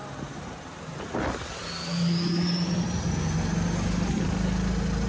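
A vehicle's engine drones steadily and grows louder about one and a half seconds in, with a faint high whine rising in pitch.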